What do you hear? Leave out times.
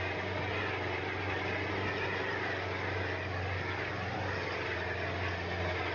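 Engine of an open off-road jeep running as it drives over a rough dirt track, with a steady rumble of engine and road noise.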